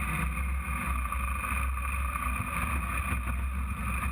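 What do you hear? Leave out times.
Radical sports car driven hard on a sprint run, heard from the open cockpit: the engine's drone under heavy wind roar on the microphone, loud and steady.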